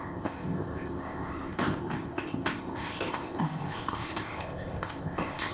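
Steel ladle stirring a thick curry in a stainless steel pot, clinking and scraping against the pot's sides and bottom in irregular clusters of sharp clinks.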